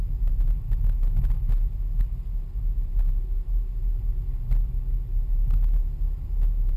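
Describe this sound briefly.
Steady low rumble of a car driving, heard from inside the cabin, with faint ticks scattered throughout.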